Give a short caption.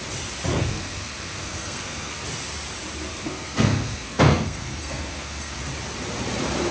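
Istobal M9+ rollover car wash in its wash stage: a steady rush of water spraying and brushes working over the car.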